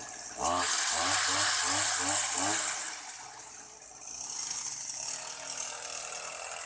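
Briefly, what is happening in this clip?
Makita 25cc weed-eater engine running on a friction-drive bicycle, spinning the rear tyre through its roller.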